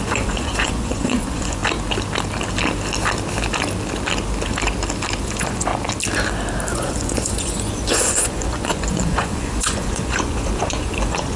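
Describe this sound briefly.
Close-miked eating: biting into and chewing a chicken drumstick, heard as many short, sharp wet clicks and smacks, a few of them much louder.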